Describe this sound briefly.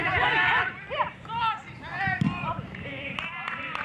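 Spectators and players shouting and calling out over a steady babble of voices.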